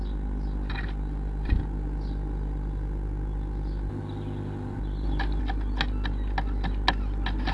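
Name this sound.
bird tapping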